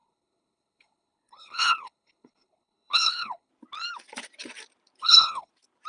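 Kittens meowing: about five short, high mews that start about one and a half seconds in, each rising then falling in pitch, with a few soft scuffling clicks between them.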